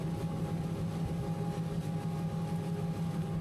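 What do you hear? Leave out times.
Tractor engine running steadily under load while pulling an in-line ripper through the ground: a constant low drone with a thin steady whine above it.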